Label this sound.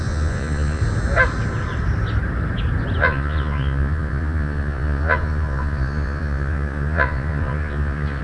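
goose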